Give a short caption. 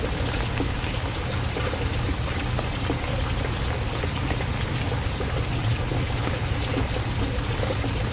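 Steady rain: an even hiss of falling water dotted with faint ticks of single drops.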